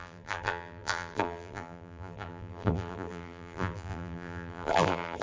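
Steel pry bar clinking and tapping against the exhaust hanger and rubber isolator as it is worked in behind the hanger: scattered sharp taps, then a louder metallic clatter with a short ring about five seconds in.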